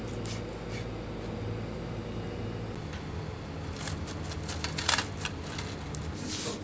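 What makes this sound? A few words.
metal skewers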